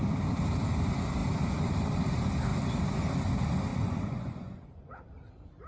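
Hot air balloon's propane burner firing: one long blast that cuts in sharply, holds for about four and a half seconds and trails off, then a second blast cutting in right at the end.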